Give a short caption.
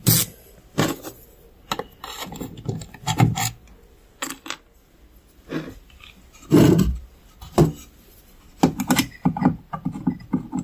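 Ratcheting screwdriver backing old screws out of a metal bracket and a wooden base: runs of quick ratchet clicks mixed with scraping of the bit in the screw heads, in bursts with short pauses between them.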